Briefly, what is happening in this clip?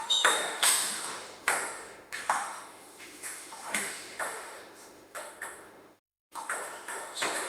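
Table tennis rallies: the ball clicking sharply off the rubber-faced paddles and the Donic table in quick, irregular runs of ticks.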